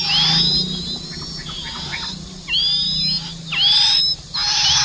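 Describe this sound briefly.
Chinese hwamei nestlings begging at the nest.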